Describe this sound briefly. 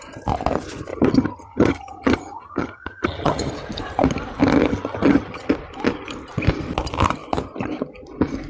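Close-up crunching of Monastyrsky chalk chunks coated in black paste, bitten and chewed. There are many sharp crunches at irregular intervals.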